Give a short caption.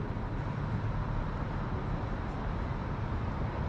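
City street traffic.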